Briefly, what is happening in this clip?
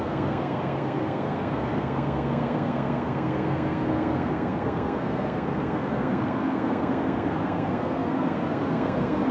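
Steady outdoor background noise: wind and distant traffic rumble, with faint low engine hums that drift slowly in pitch.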